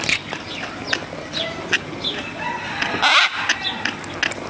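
A macaw gives one short, loud, harsh squawk a little past three seconds in, amid scattered short chirps and clicks.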